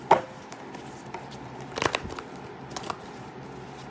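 Tarot cards being shuffled and handled, giving a few short taps and flicks, with a small cluster about two seconds in.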